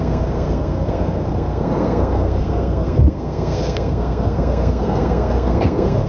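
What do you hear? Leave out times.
Steady low rumble of a fishing boat at sea, with wind buffeting the microphone and waves against the hull.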